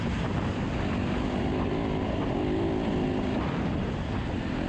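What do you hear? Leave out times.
Yamaha dirt bike's engine running hard at speed, its pitch climbing and dropping again and again as the rider works the throttle and shifts gears.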